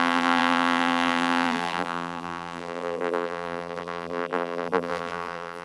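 Electric countertop blender running, puréeing fresh parsley and coriander with a little water. About one and a half seconds in its motor pitch slides down, then it runs on more quietly with a wavering pitch as the herbs churn, and stops at the end.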